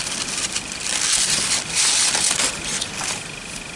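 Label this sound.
paper tissue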